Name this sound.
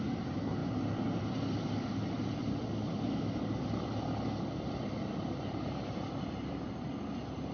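jet engine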